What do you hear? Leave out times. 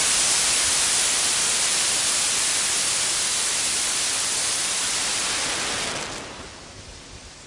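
Even static hiss that slowly fades.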